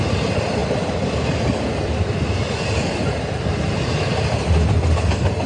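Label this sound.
train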